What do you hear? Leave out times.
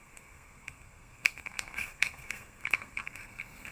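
Small blade cutting and scraping through packing tape on a paper mailer: faint, irregular crackling and clicking of tape and paper.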